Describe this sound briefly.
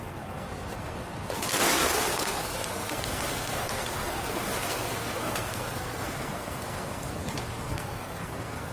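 Steady outdoor city noise, like distant traffic, around a flock of feral pigeons feeding.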